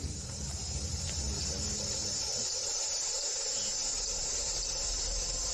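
Night insect chorus: a steady, high-pitched chirring of many insects, over a low rumbling background that slowly grows louder.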